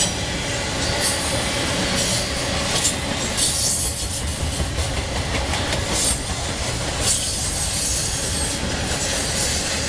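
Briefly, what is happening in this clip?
Intermodal freight train passing close at speed, its trailers and containers riding on flatcars: a loud steady rumble of steel wheels on rail.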